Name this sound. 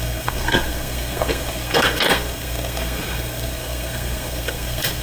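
fly-tying tools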